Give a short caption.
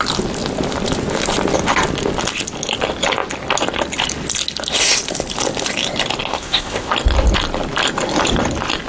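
Biting and chewing pig's tail, gnawing the meat off the bone: a dense run of wet, crackly mouth sounds.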